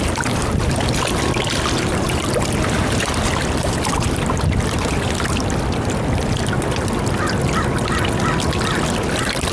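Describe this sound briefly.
Water lapping and trickling among shoreline rocks, with faint bird calls now and then and a few short sharp knocks.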